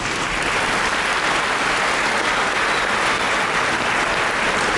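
A large audience applauding, swelling in the first second and then holding steady.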